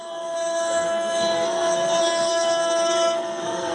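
Router spindle of a shop-built KRMx02 CNC router running at 20,000 RPM, a steady pitched hum that grows a little louder in the first second, as a 1/2-inch ball-nose bit takes a light finishing cut along a Douglas fir workpiece turning on the rotary axis.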